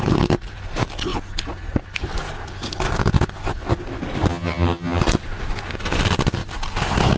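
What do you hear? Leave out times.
Close-up chewing of soft freezer frost: many quick, irregular crunching bites.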